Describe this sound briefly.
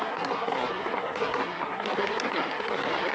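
Professional fireworks display.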